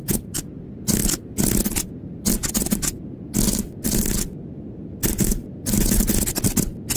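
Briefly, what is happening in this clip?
Typing on a computer keyboard.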